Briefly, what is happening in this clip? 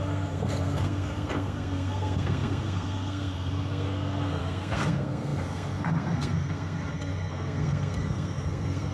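Doosan DX225 crawler excavator's diesel engine running steadily under load while it digs, with several sharp knocks and clatters of the steel bucket striking rock and soil.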